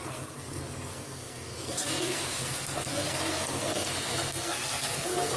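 Laccha paratha frying on a flat griddle (tawa): a steady sizzle that grows clearly louder about one and a half seconds in.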